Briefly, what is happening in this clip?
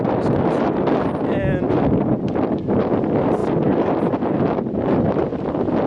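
Wind buffeting a camera's built-in microphone, a steady rough rumble over a man talking.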